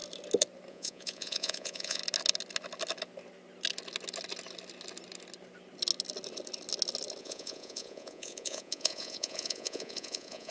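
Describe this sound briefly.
Plastic case of a ZX Spectrum Next being closed up and screwed together by hand: dense rapid clicking and scratching in bursts.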